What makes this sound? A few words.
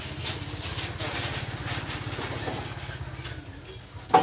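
motorcycle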